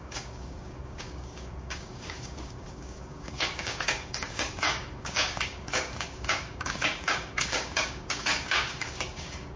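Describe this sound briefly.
A deck of cards being shuffled by hand.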